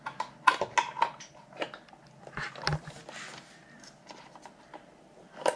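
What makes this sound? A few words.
machine parts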